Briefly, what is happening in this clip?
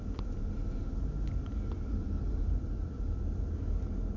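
Steady low rumble of a Hyundai car's engine and road noise, heard from inside the cabin while it drives, with a few faint scattered clicks.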